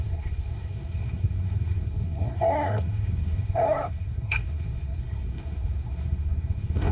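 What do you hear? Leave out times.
Macaque calls: about seven short, squeaky calls that fall steeply in pitch, coming irregularly through the stretch. Under them run a steady low rumble, a faint steady high tone and a few light clicks.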